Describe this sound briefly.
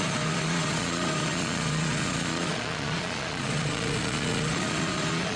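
Mini excavator's 420cc Briggs & Stratton single-cylinder petrol engine running steadily while the boom, arm and bucket are worked.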